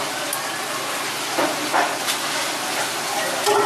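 Sea squirts being cut and peeled by hand on a plastic cutting board: a few short knocks and scrapes, about two seconds in and again near the end, over a steady hiss of background noise.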